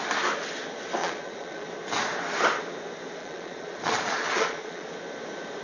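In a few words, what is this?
knife cutting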